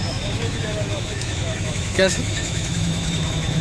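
A vehicle engine idling with a steady low hum, under faint background voices; one short spoken word cuts in about two seconds in.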